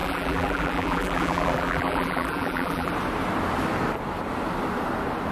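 Steady road-traffic noise, a continuous rushing hiss of passing vehicles. It drops a little in level about four seconds in and again near the end.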